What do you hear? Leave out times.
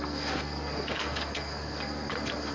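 Insects chirring steadily in a high, even band over a low steady hum.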